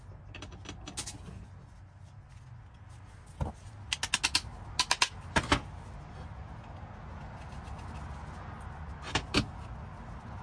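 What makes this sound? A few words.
blade sharpening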